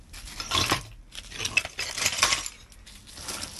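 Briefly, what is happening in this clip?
A power breaker runs briefly.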